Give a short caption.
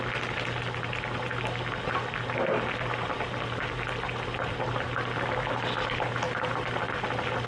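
Pot of Korean army base stew (budae jjigae) boiling, a steady crackle of small bubbles popping.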